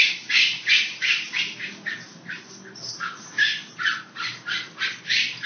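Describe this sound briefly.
Felt-tip marker writing on a whiteboard.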